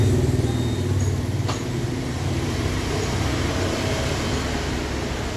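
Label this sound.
traffic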